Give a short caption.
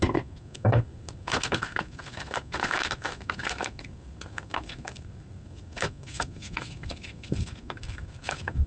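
Brown kraft wrapping paper rustling and crinkling as it is handled and folded, with the peel and tear of double-sided tape and small sharp clicks. The sounds come in irregular bursts with short pauses between them.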